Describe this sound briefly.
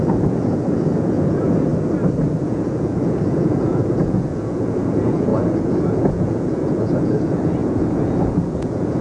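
Steady road and engine noise of a moving car, heard inside the cabin as an even low rumble.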